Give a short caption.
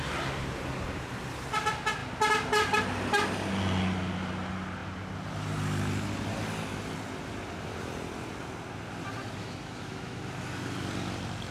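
Roadside traffic.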